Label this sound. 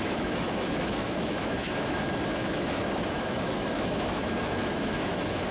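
wayside horn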